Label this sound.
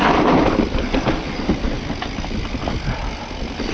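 mountain bike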